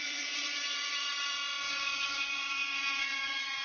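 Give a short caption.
Electric oscillating multi-tool with a circular saw blade running steadily as it cuts a thin fiberglass sheet: a steady buzz with many overtones, its pitch shifting slightly now and then.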